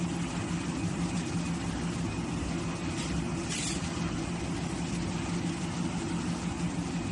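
Folder gluer running steadily as it feeds corrugated box blanks through: an even machine hum with a steady low tone. A brief hiss comes about three and a half seconds in.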